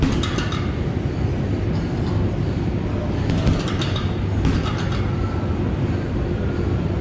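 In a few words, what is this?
heavy bag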